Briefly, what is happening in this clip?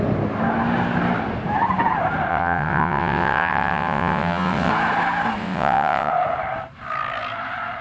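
A car's engine revving up and dropping back again and again as it is driven hard through tight turns, with tyres squealing in the corners.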